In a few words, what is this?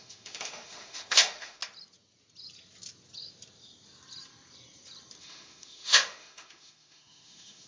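knocks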